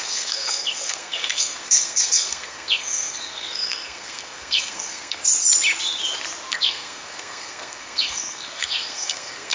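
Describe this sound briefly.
Birds chirping in the forest over scattered light clicks and smacks of eating with bamboo chopsticks.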